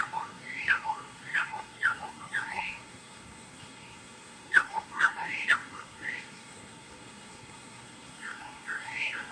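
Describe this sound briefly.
Chestnut-backed scimitar babbler (cucak kopi) calling: three bursts of quick, sharp, loud whistled notes with pauses between them, over a faint steady high-pitched tone.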